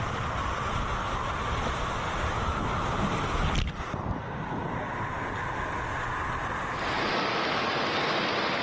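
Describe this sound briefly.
Water rushing down an open body water slide with a rider sliding through it, heard from a camera carried on the ride: a steady, heavy low rush.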